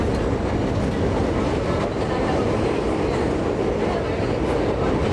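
R42 subway car running along the track, heard from inside the car: a steady running noise of wheels on the rails.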